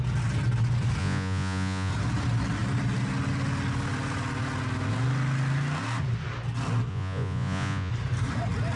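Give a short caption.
Monster truck engine running hard and revving up and down as the truck drives over a row of crushed cars.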